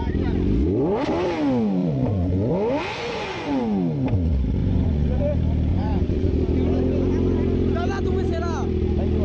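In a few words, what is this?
motorcycle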